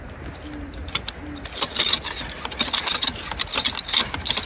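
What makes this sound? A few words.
pipe facer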